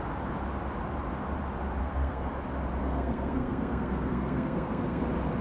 St Petersburg, Russia, Ligovsky Prospekt - Ligovsky Prospekt